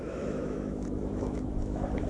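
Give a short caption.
A boat engine drones steadily.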